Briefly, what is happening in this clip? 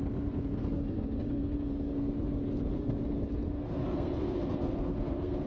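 A pair of Mercury Racing 300R V8 outboards running hard at speed, a steady drone over the rush of wind and spray.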